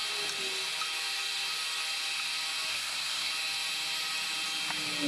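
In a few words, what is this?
power tool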